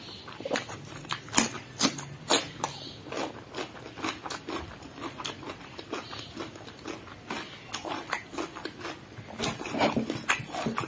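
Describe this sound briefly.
Close-up eating sounds: a person chewing with wet mouth clicks and lip smacking, with crunches of raw cucumber slices, many short irregular clicks throughout.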